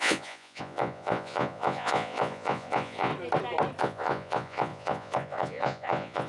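A large knife chopping food on a cutting board in steady strokes, about three or four a second. Near the end the chopping gives way to a steady hiss.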